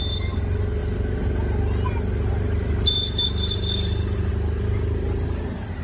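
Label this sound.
motorcycle engine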